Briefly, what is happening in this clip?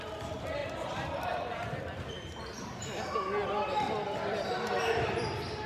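A basketball being dribbled on a hardwood gym court, with background voices.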